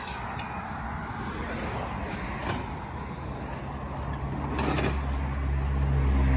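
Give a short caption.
Road traffic going by on a busy street.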